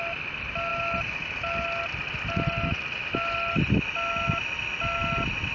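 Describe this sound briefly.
Radio-controlled scale model CAT 963B track loader working, with a steady high-pitched whine from its drive and hydraulics throughout.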